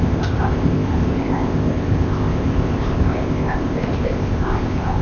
Supermarket, Malvern, UK
Down the freezer aisle and then the bread department, through the tills and briefly outside.
MixPre 6 II with 2 Sennheiser MKH 8020s.